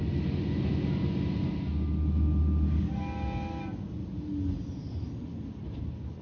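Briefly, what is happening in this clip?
KiHa 120 diesel railcar running, heard from inside the car, with a steady rumble of engine and wheels.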